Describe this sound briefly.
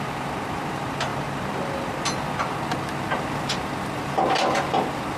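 Flatbed tow truck's engine idling steadily.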